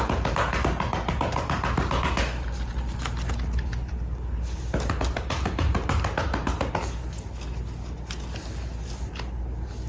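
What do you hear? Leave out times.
A hand patting a cat's rump in runs of quick taps, with short pauses between the runs.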